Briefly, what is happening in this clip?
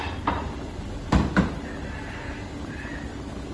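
Coconut-milk curry bubbling in a wok as it comes to the boil, a steady low simmer.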